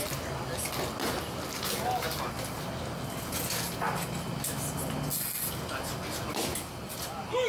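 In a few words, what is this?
catcher's mitt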